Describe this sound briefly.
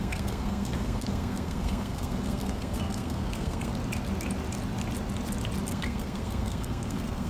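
A cat eating soft wet food: faint, irregular wet smacking and chewing clicks over a steady low background hum.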